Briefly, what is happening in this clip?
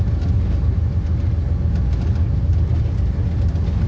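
Diesel locomotive cab ride: a steady rumble of engine and wheels on the rails.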